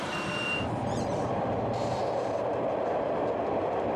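Shanghai metro train running, heard from inside the car: a steady rushing rumble of the carriage on the rails. A steady high beep stops about a second in.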